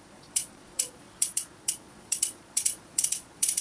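Ruger Blackhawk .357 Magnum single-action revolver's cylinder turned by hand with the loading gate open, clicking round chamber by chamber as each is checked for cartridges. A string of sharp metallic clicks, many in quick pairs.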